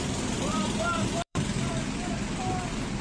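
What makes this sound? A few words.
vehicle engine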